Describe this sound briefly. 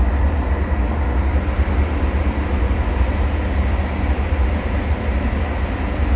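Pot of sinigang broth with greens at a steady boil on a gas burner: a continuous low rumble and bubbling with no change.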